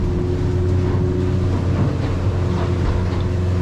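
Yamaha 115 VMAX outboard motor running steadily at low throttle, a constant low hum with a steady higher tone above it.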